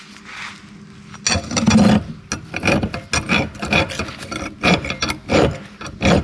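Hand file being stroked across the steel knotter knife of an Oliver 720 square baler to sharpen its dull edge. About ten firm strokes, a little more than one a second, begin about one and a half seconds in.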